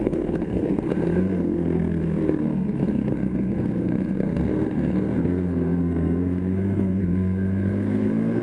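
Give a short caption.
Benelli TNT 125's single-cylinder four-stroke engine running under way, heard from on the bike.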